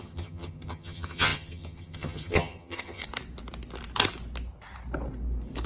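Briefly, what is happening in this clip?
Thin clear plastic bag crinkling and tearing as it is slit open with a folding knife. It is a continuous run of small crackles, with a few sharper, louder ones standing out.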